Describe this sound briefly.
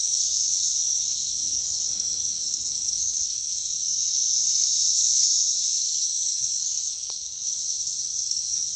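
Dense chorus of Brood X periodical cicadas.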